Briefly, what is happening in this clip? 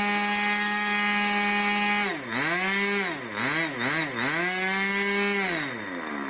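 Irvine 40 MkII Schnuerle-ported ABC two-stroke glow engine turning a 10x6 propeller, running flat out at about 12,000–13,000 RPM with a steady high-pitched whine.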